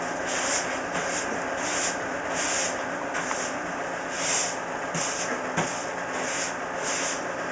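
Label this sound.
dogs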